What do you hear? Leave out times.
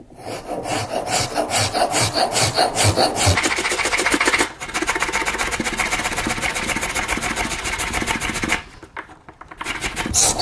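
Scratch stock's sheet-steel blade in a wooden body scraping along the edge of a wooden leg blank: rasping back-and-forth strokes in long runs, cutting a molding profile into the wood.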